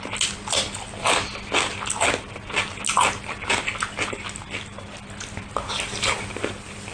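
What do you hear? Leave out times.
Close-miked eating of mutton curry and rice by hand: chewing with wet mouth clicks and smacks, and fingers mixing and squeezing rice on the plate.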